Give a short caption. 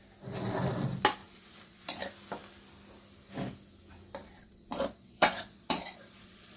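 Metal spatula scraping and knocking against a metal wok as stir-fried mushrooms are tipped out onto a plate.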